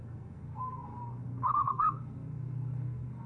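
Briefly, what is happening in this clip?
Zebra dove (perkutut) cooing.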